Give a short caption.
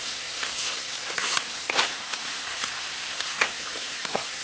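Pork offal frying on a large flat steel griddle: a steady sizzle, with a metal scraper repeatedly scraping and clacking against the griddle as the pile is stirred.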